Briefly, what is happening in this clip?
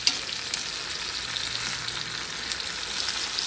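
Stuffed chicken breasts sizzling in hot oil in a cast iron skillet after being turned over.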